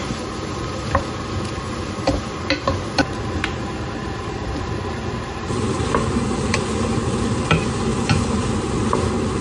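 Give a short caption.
A few knocks.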